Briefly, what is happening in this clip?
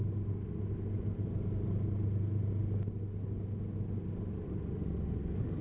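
Kawasaki Z650 motorcycle engine running at a steady cruise, picked up by a camera mounted on the bike. The engine note holds fairly even.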